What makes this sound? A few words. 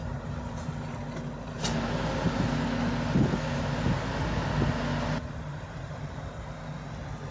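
excavator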